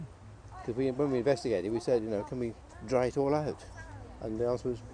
Walk Three: Wet part of the valley
Plymouth, UK, 4 October 2010